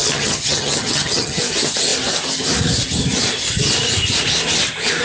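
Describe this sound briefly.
Damp, wrung-out cloth rubbed back and forth over a quilted fabric mattress top in quick, repeated scrubbing strokes.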